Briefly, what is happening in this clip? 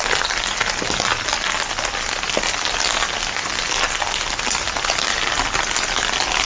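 Steady rain, with many small drops ticking irregularly on an umbrella overhead.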